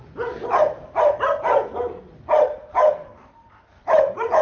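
Dogs barking in quick runs of short barks, with a brief pause about three seconds in.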